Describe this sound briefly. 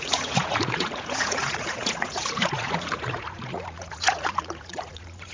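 Kayak paddling: a double-bladed paddle dipping and pulling through river water, with splashing and water sloshing against the hull in an irregular rhythm of strokes.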